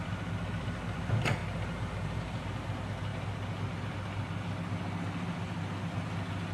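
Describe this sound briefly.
Homemade magnet engine rig, driven by small 12-volt DC electric motors turning flywheels and a crankshaft, running with a steady mechanical hum.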